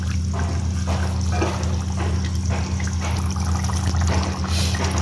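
Thin beef curry gravy sloshing and bubbling as a spatula stirs and lifts the meat in a pan, in irregular soft strokes over a steady low hum.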